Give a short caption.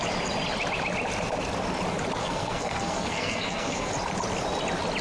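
The Kükü river flowing steadily over its bed, with short high chirps coming and going above the rush of water.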